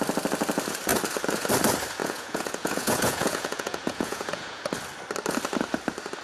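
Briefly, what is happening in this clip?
Automatic weapons firing in long bursts of rapid shots, with short lulls between bursts.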